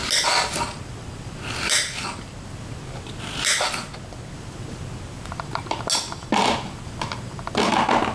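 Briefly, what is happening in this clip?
Serrated kitchen knife cutting cucumber into chunks on a ceramic plate.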